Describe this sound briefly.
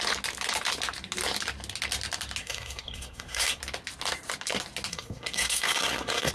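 Clear plastic packaging bag crinkling and rustling in quick crackles as an action camera is unwrapped from it by hand.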